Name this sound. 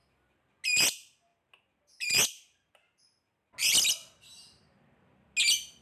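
lovebird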